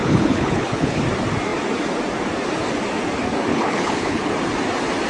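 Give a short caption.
Ocean surf breaking and washing over a rocky shore, a steady rush of water, with some wind on the microphone.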